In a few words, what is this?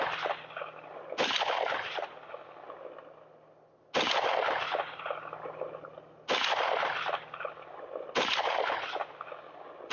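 rifle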